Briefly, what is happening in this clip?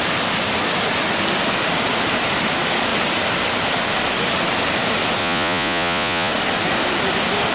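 Waterfall about 15 metres high pouring onto rocks: a steady, unbroken rush of falling water at an even level throughout.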